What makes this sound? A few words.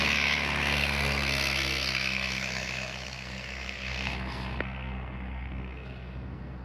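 propeller aircraft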